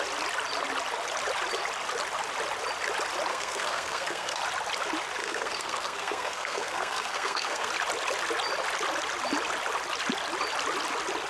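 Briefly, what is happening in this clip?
Shallow stream running over rocks, a steady rush of water.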